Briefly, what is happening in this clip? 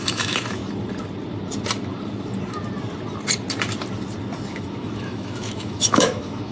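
Scattered clicks and knocks of whole mullet and kitchen shears being handled in a stainless steel sink.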